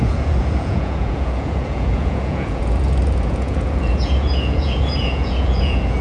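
Steady low outdoor rumble, with a bird chirping a quick run of short high notes a little past halfway through.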